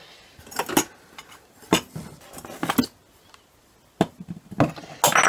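Small pewter cups being handled and set down on a table, knocking and clinking against the table and each other about once a second, with a louder clatter near the end.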